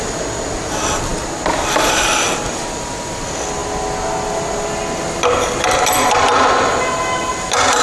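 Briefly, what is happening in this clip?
A steel trowel scraping and knocking as it works cement paste from a plastic tray into a Vicat mould.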